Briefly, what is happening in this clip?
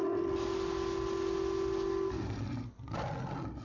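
A train horn sounding a steady chord that breaks off and comes back a few times.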